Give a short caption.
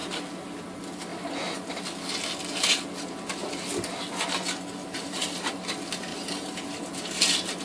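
Aluminium foil crinkling and rustling in irregular bursts as it is unwrapped by hand from a small plastic pot, over a faint steady electrical hum.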